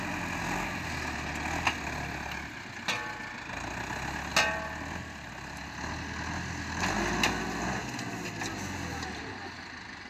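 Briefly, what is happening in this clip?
Zetor 7745 tractor's four-cylinder diesel engine pulling a plough under load, running steadily.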